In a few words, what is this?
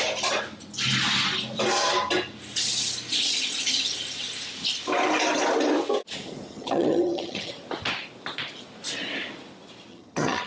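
tap water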